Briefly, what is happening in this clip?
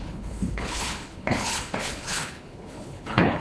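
Hands rubbing and rolling bread dough on a flour-dusted wooden board: a run of dry swishes.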